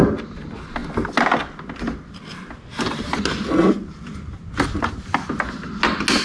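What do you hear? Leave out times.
Small clicks and knocks of a hand tool and metal cable terminal as a screw is tightened down.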